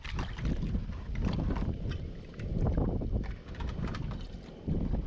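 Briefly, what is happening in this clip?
Wind rumbling on the microphone over small clinks and splashes as a metal teapot and glass are rinsed by hand in a plastic bowl of water.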